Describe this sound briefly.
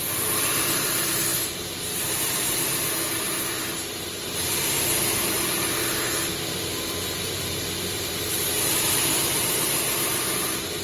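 Belt grinder running while a Kh12MF steel knife blade, clamped in a grinding jig, is passed back and forth across the abrasive belt to rough-grind its bevels.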